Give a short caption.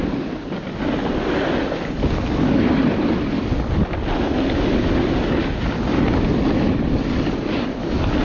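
Wind rushing over the microphone and a snowboard sliding and carving on packed, groomed snow.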